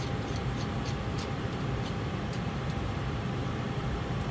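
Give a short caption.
Steady low rumble of simulated engine and airflow noise in an Airbus A320 flight simulator cockpit.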